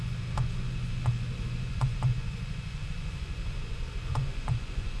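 Computer mouse clicking: about six short, sharp clicks at irregular intervals, two of them in a quick pair, over a steady low hum.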